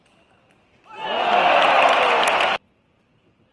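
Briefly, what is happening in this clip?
Table tennis rally.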